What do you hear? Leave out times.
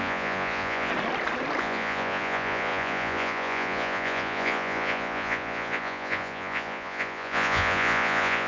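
Theatre audience applauding steadily, with single sharp claps standing out above the crowd's clapping.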